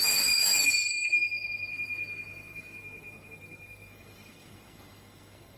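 Altar bells rung at the consecration of the host: a loud, bright metallic ring, shaken for about the first second, then dying away over the next three seconds.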